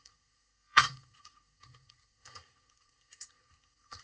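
A few computer keyboard keystrokes: one sharp key click about a second in, then several faint, widely spaced taps.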